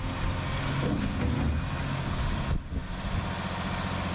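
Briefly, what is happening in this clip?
Caterpillar 336EL track excavator's diesel engine running steadily as the boom and bucket are raised and lowered.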